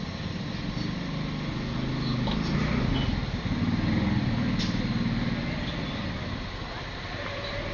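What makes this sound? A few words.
ambience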